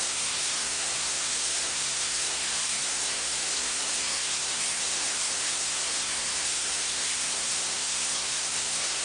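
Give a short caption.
Loud, steady static hiss, like white noise, unchanging throughout, with no other sound heard above it.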